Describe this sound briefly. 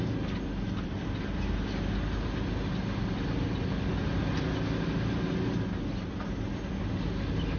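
A truck's engine running steadily while driving, with road noise, and a few isolated sharp clicks.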